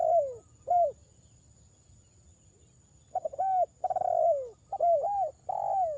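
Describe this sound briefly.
Spotted doves (tekukur) cooing in repeated phrases of several short notes, each note falling in pitch.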